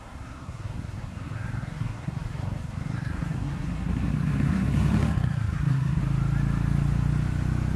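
A motor vehicle's engine passing by, growing louder to a peak in the middle and fading away near the end. Over it a bird repeats a short rising-and-falling call about every second and a half.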